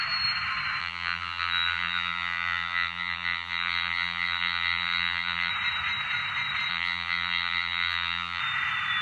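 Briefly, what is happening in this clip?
Onboard sound decoder of an HO-scale Rapido TRE diesel locomotive model, playing a running diesel engine through its small speaker.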